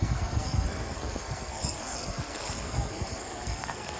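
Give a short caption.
Crickets chirping faintly: a steady high trill with short chirps repeating at an even pace.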